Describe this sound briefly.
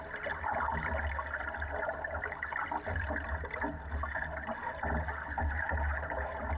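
Lake water sloshing and gurgling steadily against the side of a moving wooden boat's hull, heard close to the waterline, over a constant low rumble, with a few faint clicks here and there.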